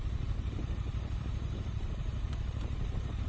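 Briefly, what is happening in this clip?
Motorcycle engine running steadily at low speed while the bike is ridden slowly, as a continuous low rumble.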